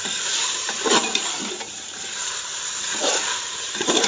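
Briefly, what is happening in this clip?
Chicken pieces sizzling as they are fried in oil and masala in an open aluminium pressure cooker.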